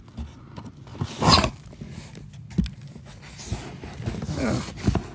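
A cardboard shipping box being opened and handled by hand. There is a loud scraping rustle about a second in, then softer cardboard rustles and scrapes, and a short wavering whine-like sound near the end.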